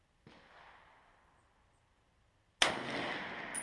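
A single loud shot from an M1 Garand .30-06 rifle near the end, with a long echoing tail, followed by brief high metallic clinks. A fainter gunshot from elsewhere on the range sounds about half a second in.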